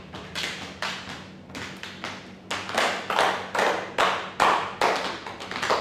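A group hand-clapping game: several people clap their own hands and slap each other's palms in a steady rhythm of sharp claps, about two to three a second, growing louder about halfway through.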